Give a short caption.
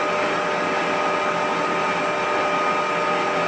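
Reverse osmosis plant's electric-motor-driven high-pressure pump running: a loud, steady machine hum with several fixed whining tones over an even hiss.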